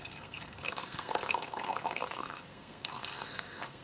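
Bottled ale being poured from a glass bottle into a glass. The pour splashes and fizzes, busiest from about a second in to the middle, and there are a couple of small clicks near the end.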